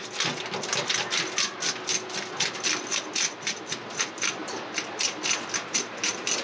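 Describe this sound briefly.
Hand fish scaler raking the scales off a squirrelfish in a stainless steel sink.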